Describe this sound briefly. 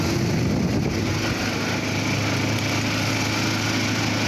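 Small petrol engine of a golf cart running steadily under way, with road and wind noise.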